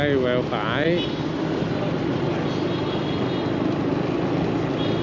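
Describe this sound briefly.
City street traffic heard from a moving motorbike: steady engine and road noise with scooters and cars passing.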